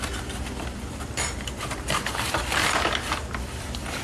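Light kitchen handling noises: a sharp click about one and a half seconds in, a short rustling burst about three seconds in, and a few small taps near the end, over a steady low hum.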